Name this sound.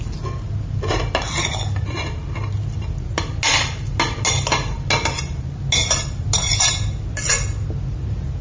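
utensil on bowl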